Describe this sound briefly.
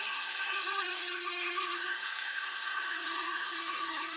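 VEVOR magnetic drill motor whining steadily as its annular cutter bores through the steel frame.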